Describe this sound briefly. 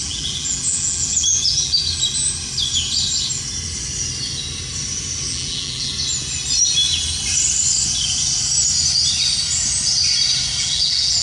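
Many small birds chirping, with quick high chirps coming in flurries over a steady low background noise.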